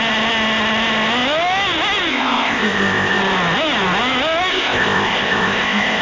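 Traxxas T-Maxx 2.5's small two-stroke nitro engine, heard very loud and close from a camera mounted on the truck, running at a steady pitch and then revving up and down in bursts about one and a half seconds in, around three and a half to four and a half seconds in and again near the end.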